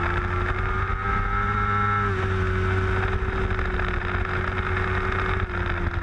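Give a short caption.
Middleweight superbike engine heard onboard at race speed under heavy wind rush. The engine note sags with the throttle closed through braking and a corner.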